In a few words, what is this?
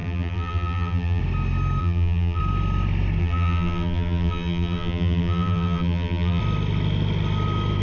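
reversing alarm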